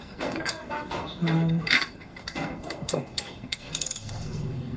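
Socket ratchet wrench clicking, with metal clinks of the tool against bolts, while a bolt is turned on a motorcycle engine's cylinder head. A low steady hum sets in near the end.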